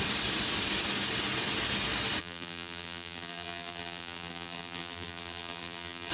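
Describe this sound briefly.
CNC milling machine's spindle running with an end mill cutting linen phenolic: a steady machining noise, heavy in the high end, with a few brief faint whistles over it.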